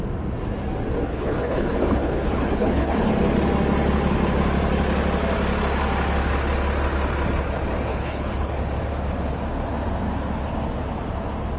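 City street traffic: a heavy road vehicle's engine rumbling close by over a steady low hum. It swells about one and a half seconds in and eases off after the middle, with a single sharp click near the end.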